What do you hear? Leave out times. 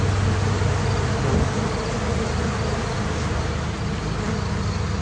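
Dense, steady buzzing of a large crowd of honeybees, with yellow jackets among them, robbing honey left on wet extracting equipment.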